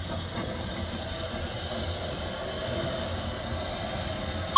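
Narrow-gauge steam locomotive Melior standing in steam, a steady rumble and hiss; near the end its steam whistle sounds a sudden loud, high, single-pitched blast.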